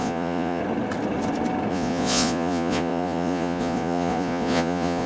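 Steady low hum inside a car's cabin, with the engine idling, and a few small clicks and a short rustle about two seconds in, as of the glove box contents being handled.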